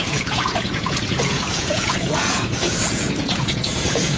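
Shallow stream water trickling steadily, with small splashes from hands groping in the water to catch a fish.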